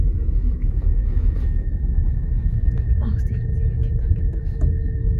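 Moving passenger train heard from inside the car: a steady low rumble of the running train, with a faint high steady whine coming in about one and a half seconds in.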